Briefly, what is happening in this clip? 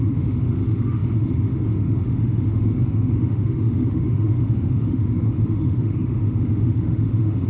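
Steady low roar in the cabin of a jet airliner in flight: engine and airflow noise heard through the fuselage, unchanging throughout, with a faint steady hum above it.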